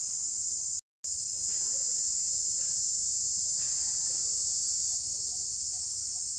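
Loud, steady high-pitched drone of a chorus of insects in the trees. The sound cuts out for a moment about a second in.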